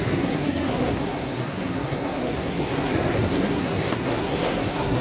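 Sea surf washing and breaking against rocks, a steady rushing noise.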